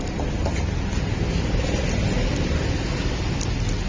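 Parathas cooking on a large flat iron griddle: a steady hiss of oil frying over a continuous low rumble, with a few light clicks of a metal ladle on the griddle.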